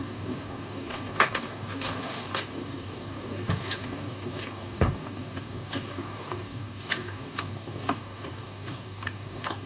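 Chopsticks clicking and scraping against the side of a stainless steel pot as choi sum is pushed down into the water, in irregular sharp ticks over a steady low hum.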